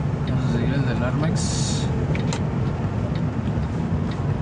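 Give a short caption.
Vehicle engine running with road noise, heard from inside the cab while driving slowly on a wet road.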